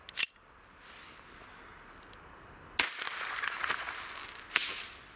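Blank pistol firing a 15mm pyro star cartridge: a small click about half a second in, then a sharp shot about three seconds in. A hiss follows as the launched star burns, and a second sharp bang comes near the end.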